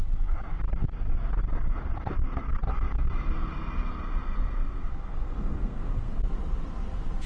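Heavy wind buffeting on the microphone of a camera riding on a moving bicycle, with the engine and tyres of a cargo truck passing close alongside about halfway through.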